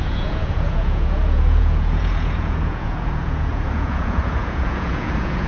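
Street traffic: a motor vehicle's engine running close by with a low rumble, loudest about one and a half seconds in and then fading.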